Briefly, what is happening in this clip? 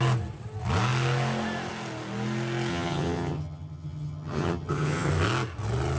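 Monster truck engine revving hard in a freestyle run, its pitch climbing and dropping again and again as the throttle is blipped and held.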